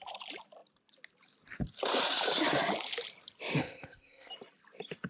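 Water splashing and sloshing as a bass is scooped into a landing net at the surface, thrashing in the mesh. There is a burst of heavy splashing lasting about a second a little under two seconds in, then a shorter splash and dripping.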